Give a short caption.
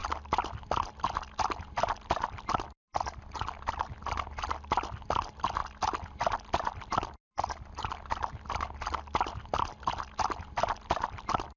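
Horse hoofbeats at a run.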